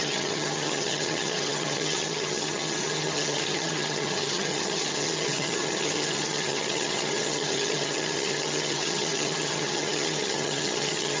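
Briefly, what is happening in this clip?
Hot oil sizzling and bubbling steadily as battered chicken pieces deep-fry in a small pot.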